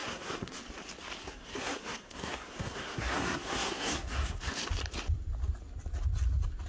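Nylon backpack fabric and gear rustling and crunching as the pack is stuffed and closed in the snow. About four and a half seconds in this gives way to a low rumble.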